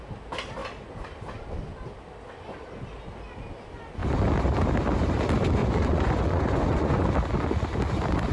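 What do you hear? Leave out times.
Indian express passenger train running, heard from an open coach doorway: wheels rolling and clattering over the rail joints with a heavy steady rumble.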